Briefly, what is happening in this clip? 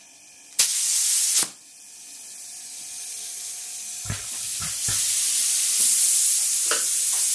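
Compressed air hissing through a tyre inflator gun and its hose at a car tyre valve: two short bursts.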